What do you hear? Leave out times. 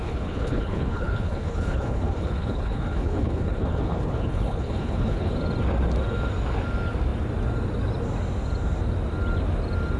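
Jet engines of a Qantas Airbus A380, Rolls-Royce Trent 900s, running at taxi thrust: a steady low rumble with a faint steady high whine.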